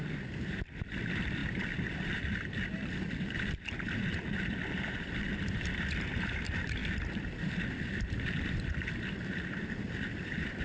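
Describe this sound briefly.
River rapid water rushing and splashing right at the camera's microphone, steady but choppy, with a swimmer held in the current. The sound cuts out for an instant several times.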